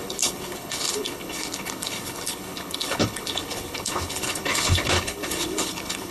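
Corn on the cob being bitten and chewed through novelty false teeth: scattered soft crunches, smacks and clicks from the mouth, with one sharper click a little after four and a half seconds in.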